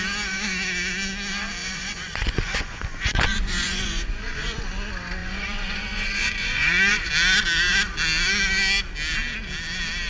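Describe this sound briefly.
Small two-stroke motocross bikes racing, engines revving up and down through the gears.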